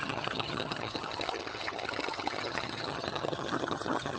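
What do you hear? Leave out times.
Water from a garden hose running into a muddy puddle while a flock of ducks dabble in it, with rapid wet clicks and slurps from their bills in the water.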